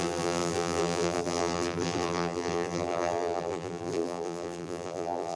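Stick-welding arc of an Eagle 606 hardfacing electrode burning: a steady crackling sizzle with a faint hum underneath, easing a little over the last couple of seconds.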